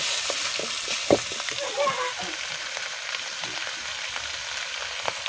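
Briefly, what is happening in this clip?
Chicken pieces sizzling as they fry in oil in a blackened kadhai, with a spatula scraping and turning them against the pan.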